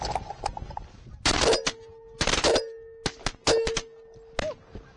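A rapid, ragged volley of many shotgun blasts from several hunters firing at once at a passing flock of Canada geese, the loudest shots packed into the middle seconds and the last one coming near the end.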